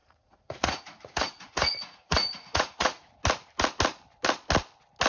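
Semi-automatic pistol firing rapidly: about fifteen shots in quick pairs and short strings, starting about half a second in.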